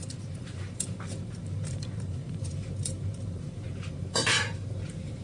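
Kitchenware clinking in a few sharp, scattered taps, then a louder brief clatter a little after four seconds in, over a steady low hum.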